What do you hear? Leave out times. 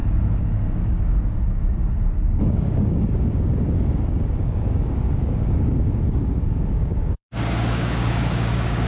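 Tandem grain truck's engine running steadily while driving, a low rumble.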